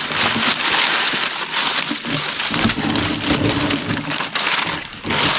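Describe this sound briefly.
Dry grass stalks and leaves rustling and crackling as a hand rearranges and presses them down over a baited rat trap to hide it.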